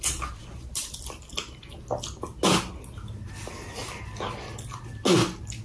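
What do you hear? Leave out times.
Close-miked chewing of a bite of raw guava: many irregular sharp crunches and mouth clicks.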